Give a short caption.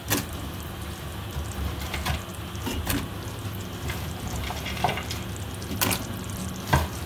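A pot of kadhi simmering with a steady low bubbling, and scattered knocks and clinks as fried pakoras are dropped in and stirred.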